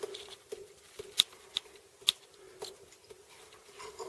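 Burning hand-held torch crackling faintly: sharp, irregular clicks every half second or so.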